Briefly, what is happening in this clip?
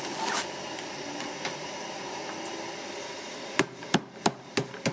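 Cleaver chopping on a wooden board.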